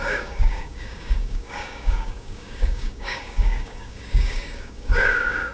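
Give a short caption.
A woman breathing while she exercises.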